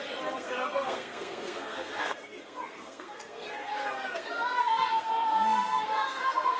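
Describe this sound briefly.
Voices of people chatting at an outdoor football ground, several talking over each other.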